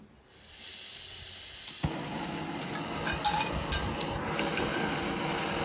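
Backpacking gas stove on an MSR IsoPro isobutane-propane canister: gas hisses from the opened valve, then the burner lights with a sudden whoosh about one and a half seconds in and runs with a steady roar. A couple of sharp metallic clinks from the frying pan being handled over it.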